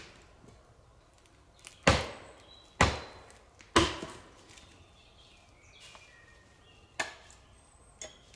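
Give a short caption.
Wood being chopped by hand. A few separate blows come first.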